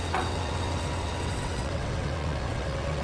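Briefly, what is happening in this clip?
Vehicle engine idling steadily.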